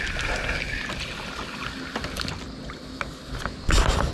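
A small crappie reeled in on a spinning rod, splashing loudly about four seconds in as it is lifted out of the water.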